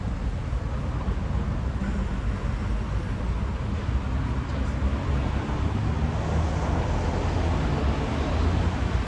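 Steady low rumble of outdoor background noise, with no clear single event.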